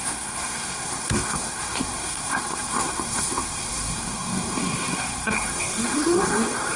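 Anycubic Photon S resin printer's Z-axis lead screw moving the build-plate carriage, giving a faint, steady high-pitched squeal that starts about four and a half seconds in, with a brief rising whine as it gets going. A sharp click about a second in, with a few lighter clicks after it.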